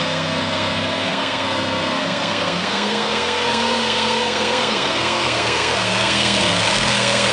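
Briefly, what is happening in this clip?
Modified pulling tractor's several supercharged engines at full throttle under load, pitch wavering and loudness building as it drags the sled.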